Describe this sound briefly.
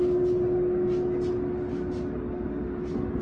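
Steady machine hum with one held mid-pitched tone over a low rumble.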